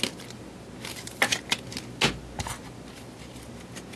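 A few light clicks and taps from small objects handled on a desk, the sharpest about two seconds in, over quiet room tone.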